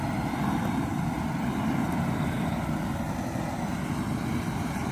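Long-handled gas torch burning with a steady, loud rush as its flame is blasted onto firewood in a metal fire pit to light it.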